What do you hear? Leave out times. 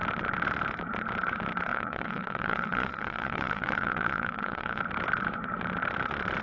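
Steady ride noise from an e-bike rolling along a tarmac cycle path: a constant rushing of tyres and air, with an even steady hum running underneath.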